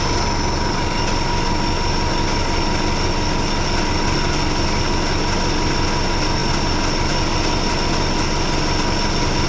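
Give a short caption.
A 1996 RTS transit bus's engine idling steadily, heard from inside the cabin, with a steady high-pitched whine over it.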